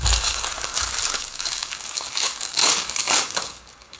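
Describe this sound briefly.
Foil trading-card pack wrappers of 2020-21 Panini Prizm Premier League packs crinkling and being torn open.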